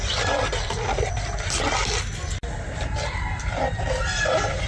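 Metal ladle stirring milk kheer in an aluminium pot, with irregular scraping and sloshing, and animal calls in the background.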